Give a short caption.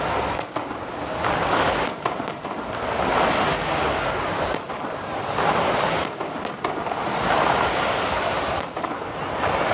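Aerial firework shells bursting with sharp bangs in a castillo firework display.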